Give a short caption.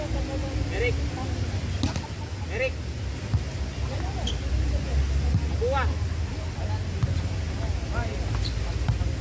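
A volleyball being struck by players' hands and forearms.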